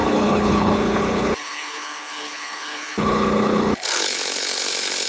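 Mechanical power hammer running and pounding hot steel in rapid blows. The sound changes abruptly a few times, in places thinner and quieter.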